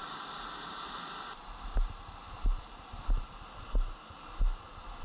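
Walking footsteps on the beach, heard as short low thumps through a body-worn camera, about three every two seconds and starting about one and a half seconds in. Steady surf and wind hiss runs underneath.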